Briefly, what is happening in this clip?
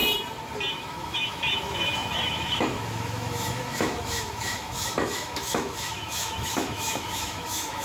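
Meat cleaver chopping goat meat and rib bone on a wooden chopping block: a string of sharp, irregular chops, with a steady hum underneath.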